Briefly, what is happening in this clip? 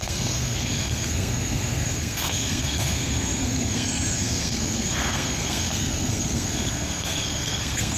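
Outdoor insect chorus, crickets droning steadily at a high pitch, with scattered short high chirps and a few sharp clicks.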